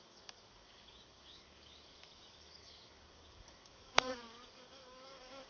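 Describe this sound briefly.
Honeybees buzzing around an open hive.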